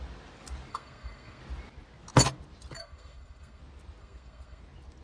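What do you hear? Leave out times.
Light metallic clinks and rattles of a small brass chandelier's parts being handled and fitted together.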